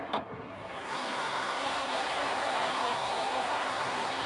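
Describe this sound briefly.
A car engine idling steadily, a low even hum.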